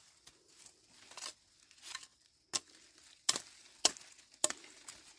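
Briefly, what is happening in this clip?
Machete strokes hacking into brush and the forest floor while digging for bamboo shoots.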